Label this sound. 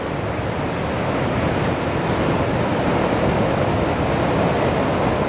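ocean waves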